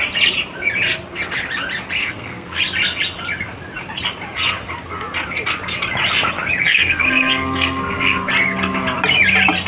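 Birds chirping and tweeting in the background, with a few light clinks of a metal spoon against a steel tumbler. A steady humming tone comes in for about two seconds some seven seconds in.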